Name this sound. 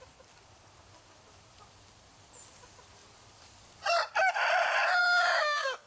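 rooster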